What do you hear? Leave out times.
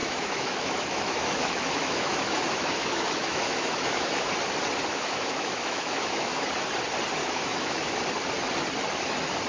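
Sugar syrup at a rolling boil in a wide metal pan with rosogolla (chhena) balls cooking in it, bubbling and frothing with a steady rushing hiss.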